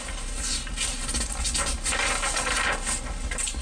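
Paper pages of a handmade book rustling and crinkling as they are handled and turned, a run of crisp rustles that is busiest about two to three seconds in.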